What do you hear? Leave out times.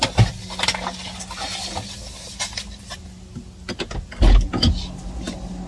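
Scattered clicks and knocks of movement inside a car cabin.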